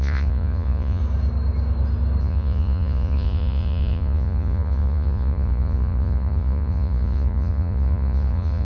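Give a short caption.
Metra diesel-electric locomotive approaching a station platform.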